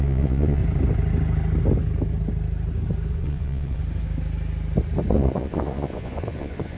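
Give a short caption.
Jeep Wrangler JL engine running at steady revs with a strong low hum as the Jeep crawls over the flex course, its suspension articulating.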